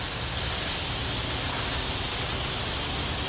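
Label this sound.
ambient noise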